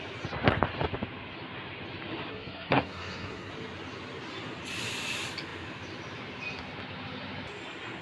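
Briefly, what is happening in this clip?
Garden pressure sprayer spraying water through its brass nozzle into a stainless steel sink, a steady hiss and splash.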